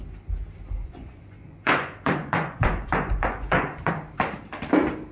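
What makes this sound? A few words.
footsteps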